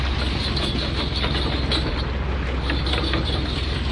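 Small fishing boat's engine running with a steady low drone, with scattered light clicks and knocks over it.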